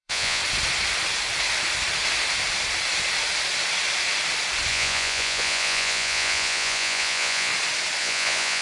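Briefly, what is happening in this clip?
Waterfall pouring down a rock face into a pool: a steady rushing of water, with irregular low rumbles underneath.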